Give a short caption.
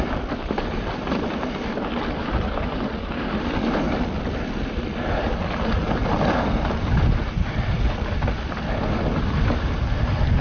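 Fezzari La Sal Peak mountain bike riding over rocky dirt singletrack: tyres rolling and crunching on loose rock, with scattered knocks and rattles from the bike. Heavy wind buffets the action camera's microphone.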